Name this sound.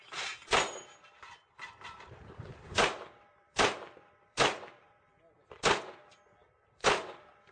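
pistol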